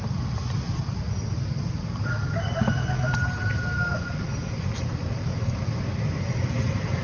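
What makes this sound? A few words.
rooster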